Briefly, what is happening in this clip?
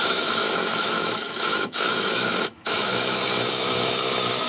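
Tool work loosening the pump's belt-tensioning base-plate bolt: scattered metallic clicks and knocks.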